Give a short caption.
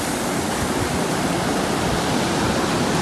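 Ocean surf breaking and washing through the shallows: a steady rushing that swells louder a few times as waves break.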